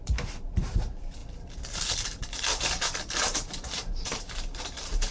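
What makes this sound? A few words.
plastic wrapper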